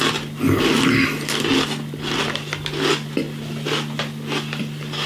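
A person chewing crunchy oven-baked cheddar snack sticks: an irregular run of small crunches and crackles, busiest about half a second in.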